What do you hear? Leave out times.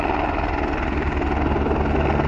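Helicopter approaching.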